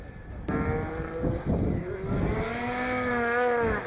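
2010 Ski-Doo Summit 800 snowmobile's two-stroke twin engine revving under throttle. It comes in sharply about a second in, climbs slowly in pitch and drops off near the end.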